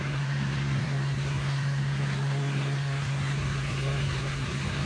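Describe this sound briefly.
Red International Harvester farm tractor's diesel engine running steadily under load as it drags a weight-transfer pulling sled. Its pitch holds nearly level, sagging slightly a couple of times.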